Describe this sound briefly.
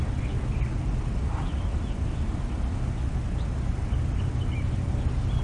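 Outdoor hillside ambience: a steady low rumble with faint, short bird chirps scattered throughout.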